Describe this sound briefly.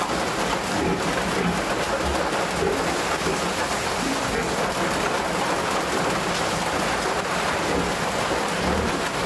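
Steady heavy rain on a corrugated metal roof: a dense, even rushing noise that holds at the same loudness throughout.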